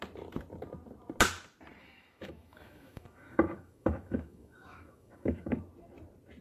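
Diagonal cutters snipping a nail in a couch's wooden frame: one sharp, loud snap about one and a half seconds in, then several quieter clicks and knocks as the cutters work on more nails against the wood.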